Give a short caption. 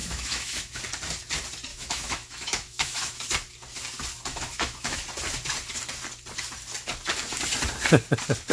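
Jindo dogs play-fighting on a plastic tarp: a steady scuffle of paws scrabbling and crinkling the plastic.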